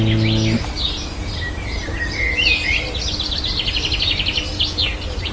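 The bandoneón's last held chord fades and stops about half a second in, leaving wild birds singing: quick chirps, trills and rapidly repeated notes.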